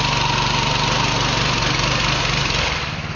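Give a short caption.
Mini bike's small single-cylinder engine running hard as its rear tire spins on the concrete floor in a burnout, with a steady tire squeal and hiss over the engine.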